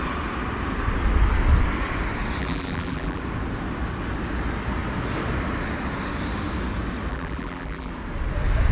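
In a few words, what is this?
jet engine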